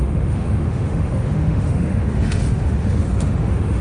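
Wind buffeting the microphone: a steady, fluttering low rumble, with a couple of faint ticks.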